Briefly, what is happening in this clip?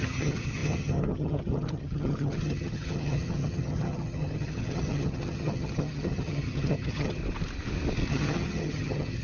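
Wind buffeting a GoPro's microphone during a fast mountain-bike descent on a dusty dirt trail. Tyres and the bike rattle over the rough ground underneath.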